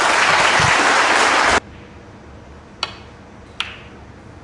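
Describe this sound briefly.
Audience applauding.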